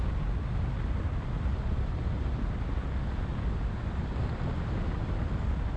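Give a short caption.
Steady wind rumble on a roof-mounted action camera's microphone as the car drives, mixed with road noise, heaviest in the low end.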